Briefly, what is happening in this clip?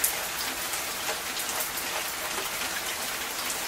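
Steady rain falling, with many individual drops heard as small scattered ticks.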